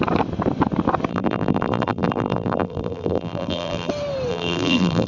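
KTM motorcycle's single-cylinder engine running under way in traffic, shifted up from third to fourth gear, with wind buffeting the microphone. Near the end a tone falls steadily in pitch.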